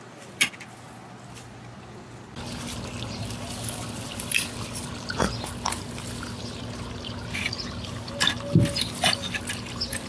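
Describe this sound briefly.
Scattered sharp snaps and clicks of plant stems being broken off by hand, with rustling leaves, as curry leaves and vegetables are picked.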